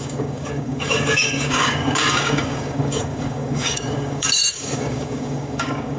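Steel adjustable wrench clinking against the sheet-steel pieces of a fabricated 9-inch axle housing as a tab is levered by hand, with a louder metal clatter about four and a half seconds in as the wrench is put down. A steady low hum runs underneath.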